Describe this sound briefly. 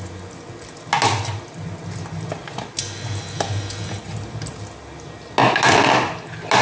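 Pieces of boiled meat tipped from a plastic bowl into a pot of simmering onion stew: wet plops into the sauce and a spoon scraping and knocking against the bowl. There are a few separate events.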